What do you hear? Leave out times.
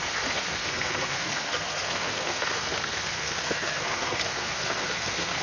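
River water flowing, a steady, even rush of moving water with no breaks or changes.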